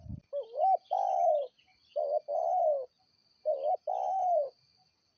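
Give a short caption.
Spotted dove cooing in short repeated phrases of arched, mellow coos.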